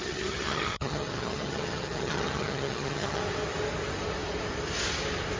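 Steady mechanical rumble and hiss of machinery running in a factory, with a faint steady hum, a brief break about half a second in and a few short hissing surges.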